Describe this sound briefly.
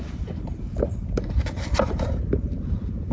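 Kitchen knife cutting an onion on a wooden board: a few sharp knocks of the blade striking the wood.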